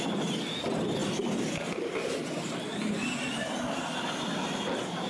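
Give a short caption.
Electric R/C monster trucks racing on concrete: a high motor-and-gear whine that wavers in pitch with the throttle, over the rumble of the big tyres and a scatter of knocks and clatter from the trucks bouncing off the ramps and the floor.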